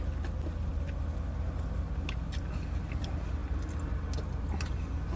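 Steady low hum inside a car's cabin, with scattered light clicks and crinkles from handling and biting into a burger in its cardboard box.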